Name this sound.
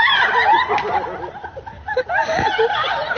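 laughter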